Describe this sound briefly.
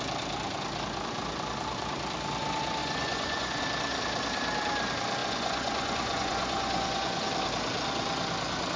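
Wheel loader's diesel engine running, its pitch rising and falling slowly as it works.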